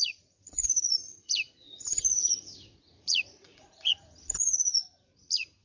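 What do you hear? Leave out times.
Male kolibri ninja (Van Hasselt's sunbird) singing.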